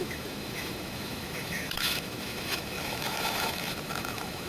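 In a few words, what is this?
click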